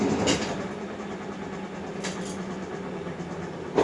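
Home-built buggy's motor and drivetrain running unloaded, a steady low hum that drops in level about a second in, with a couple of light clicks.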